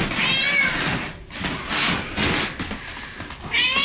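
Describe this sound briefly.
Domestic cat screaming for attention.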